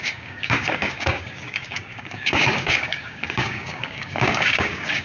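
Boxing-glove punches landing during sparring: a string of sharp slaps and thuds at irregular intervals, bunched in flurries with a cluster near the end.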